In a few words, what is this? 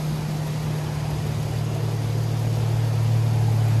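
truck engine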